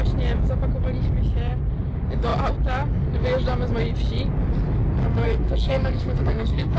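A woman talking inside a moving car's cabin, over a loud, steady low rumble of road and engine noise.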